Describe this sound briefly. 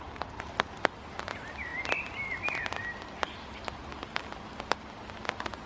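Great tit's beak pecking at a large hawk-moth caterpillar on sandy ground: many sharp, irregular taps and clicks.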